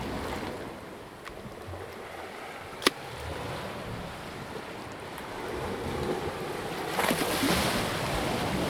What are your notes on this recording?
The recording was performed while I was on the water.